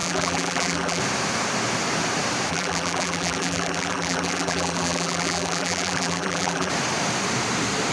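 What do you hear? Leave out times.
Small waterfall cascading over rocks into a stream pool: a steady, loud rush of falling and churning water.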